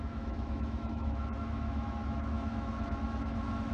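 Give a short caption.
Diesel-electric locomotives led by S-class streamliner S312 hauling a grain train approach, their engines making a steady low drone that grows gradually louder as they draw near.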